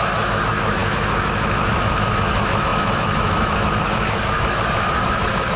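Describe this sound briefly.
Ford 6.0 Power Stroke V8 turbo diesel idling steadily, its accessory belt drive running on a new belt, tensioner and two new idler pulleys. A steady high-pitched tone runs over the engine sound.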